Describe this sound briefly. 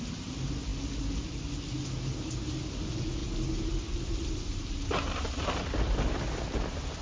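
Thunderstorm: steady rain with thunder rumbling on and off.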